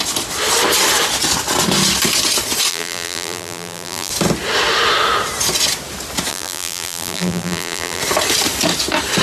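Pages of a paper instruction booklet being handled and turned: faint, repeated paper rustling with a few small clicks.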